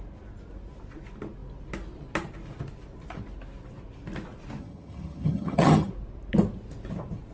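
A toy money bank and its cardboard box being handled and unpacked: scattered light knocks and clicks, with a louder knock about five and a half seconds in and two more shortly after.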